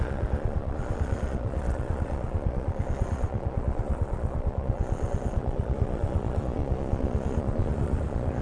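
Motorcycle engine running steadily while riding, with an even, rapid pulse.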